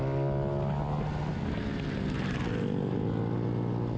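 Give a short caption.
Pit bikes racing, their small engines revving up and dropping back again and again as they accelerate and slow, with more than one engine note overlapping at times.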